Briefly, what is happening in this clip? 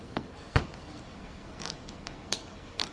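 Paper pull-tab seal strips being torn off an iPad Pro's cardboard box.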